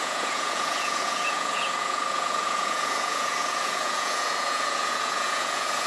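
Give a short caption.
Steady outdoor background drone: an unbroken high hum holding one pitch over a soft hiss.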